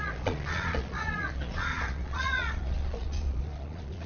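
Crows cawing: a run of about five harsh caws in the first two and a half seconds, over a low steady background rumble.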